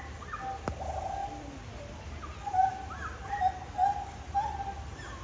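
Birds calling: many short whistled notes on about the same pitch, with quick falling chirps above them. A single sharp click sounds about a second in.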